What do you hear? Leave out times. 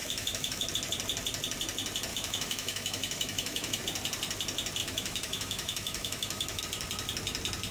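Tarot large-scale Stirling engine running under load, driving a Baker fan by belt.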